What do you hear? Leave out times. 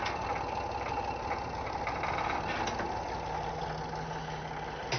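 Tractor engine running steadily, with a few short sharp knocks over it.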